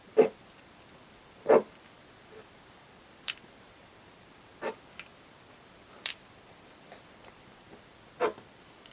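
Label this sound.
paint pen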